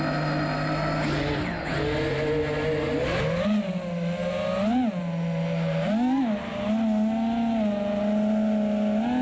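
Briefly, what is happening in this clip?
ImpulseRC Apex FPV quadcopter's brushless motors and propellers whining, heard from the onboard camera.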